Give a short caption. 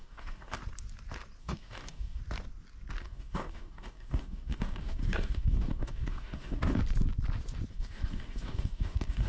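Footsteps on a dirt path at a steady walking pace, a run of regular short knocks over a low rumble.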